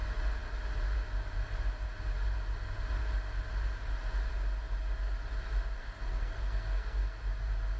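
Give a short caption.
A vehicle driving on a road, recorded from a camera mounted on it: a loud, steady rumble heavy in the low end.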